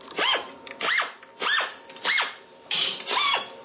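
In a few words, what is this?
air ratchet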